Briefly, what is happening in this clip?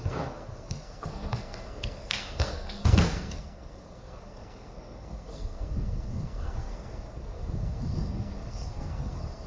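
Thuds of young children landing barefoot on a padded gymnastics mat and clambering over soft foam plyo boxes. There are a few sharp thumps.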